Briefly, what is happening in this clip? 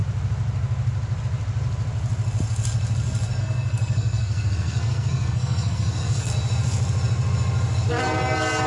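Excursion train with an EMD SW9 diesel switcher approaching and passing. The engine's low hum builds steadily.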